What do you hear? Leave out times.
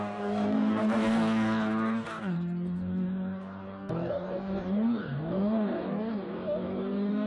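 Hillclimb race car engines at full throttle, one car after another, each pitch rising through a gear and dropping sharply at the upshift.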